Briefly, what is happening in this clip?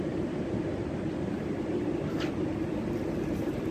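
Steady urban background noise.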